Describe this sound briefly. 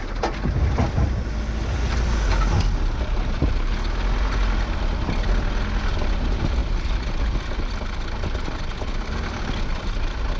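A vehicle engine idling steadily under a low rumble.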